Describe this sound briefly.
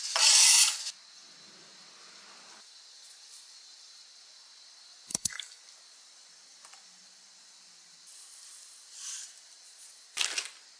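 Kitchen items being handled.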